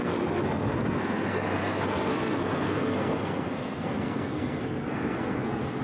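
Road traffic: a steady rush of vehicles passing on the road below, swelling about one and a half to two and a half seconds in and then easing off.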